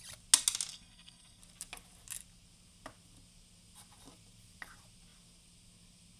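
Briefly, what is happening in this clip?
Small chocolate-coated candies clattering out of a cardboard snack tube onto a wooden table.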